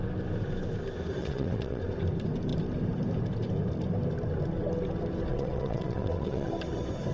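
Underwater ambience picked up by a camera housing: a steady low hum with the gurgling and crackle of scuba divers' exhaled regulator bubbles, the bubble hiss a little stronger near the end.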